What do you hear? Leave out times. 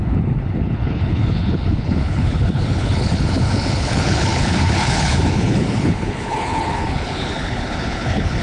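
Double-deck electric multiple unit passing beneath.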